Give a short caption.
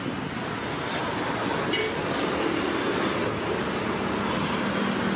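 Busy road traffic: a steady wash of passing cars and motorbikes.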